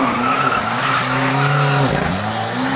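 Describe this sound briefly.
Ford Cosworth rally car's turbocharged four-cylinder engine revving hard through its gears, the engine note climbing and dropping again and again as the car is driven flat out on a tarmac rally stage.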